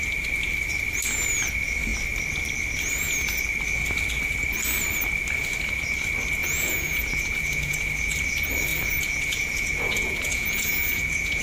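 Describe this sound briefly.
Several cats eating wet food from a hand-held pouch: faint licking, chewing and lip-smacking with occasional small clicks. A steady high-pitched trill of night insects runs underneath.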